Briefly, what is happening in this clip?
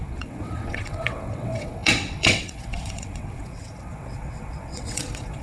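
Sharp knocks of ingredients being dropped into a hard plastic mini chopper bowl.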